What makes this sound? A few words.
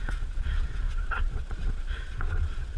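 airsoft skirmish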